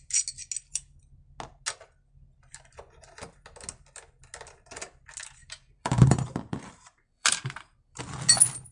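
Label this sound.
hand tools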